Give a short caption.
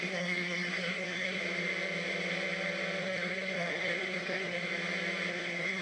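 Quadcopter's electric motors and propellers whirring steadily while it hovers, heard from the camera on board.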